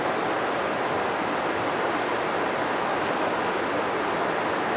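Steady rush of the river, with short on-and-off spells of high-pitched whirring from a fishing reel as the angler reels in against a fish on the bent rod.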